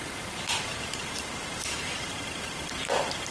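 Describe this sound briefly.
Silicone spatula stirring a matcha mixture in a glass bowl.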